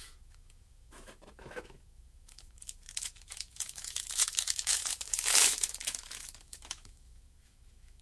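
Foil wrapper of a 2020 Topps Series 2 baseball jumbo pack crinkling and tearing as it is ripped open by hand, loudest about four and a half to five and a half seconds in, after a couple of short rustles.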